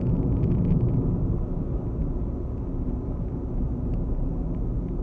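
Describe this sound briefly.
Steady low rumble of a car driving on the road, tyre and engine noise heard from inside the cabin.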